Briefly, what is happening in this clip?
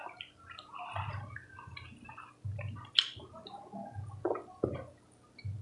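Close-up mouth sounds of people eating ripe mango slices: wet sucking, slurping, lip smacks and chewing.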